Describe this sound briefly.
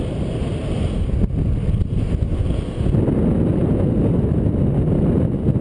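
Wind rushing over the microphone of a camera on a paraglider in flight.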